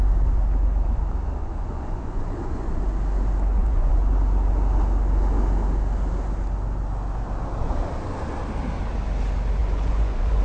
Trouville-la-Haule, France - Fast boat
We are lost, and found this completely impossible to access place. The paths are completely closed with brambles and swamps. Here, we make a break. A big boat is passing by quicly on the Seine river, this makes big waves.
22 July 2016